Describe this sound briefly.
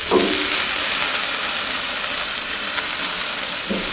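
Chicken thighs sizzling on a hot barbecue grill grate.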